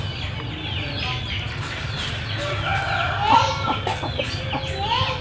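Rooster clucking in short calls, the loudest just under 3.5 seconds in, over a repeated high chirping.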